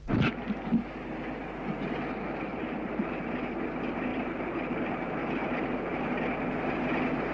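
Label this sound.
hum and rumble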